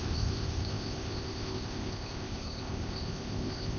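Insects chirping: short high chirps repeating about twice a second over steady background noise, with a faint steady low hum underneath.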